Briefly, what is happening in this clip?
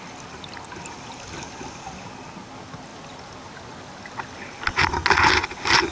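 Underwater, heard through a dive camera's housing: a faint steady hiss of water.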